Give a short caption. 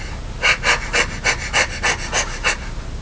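Wireless mouse being worked on a bare wooden table top.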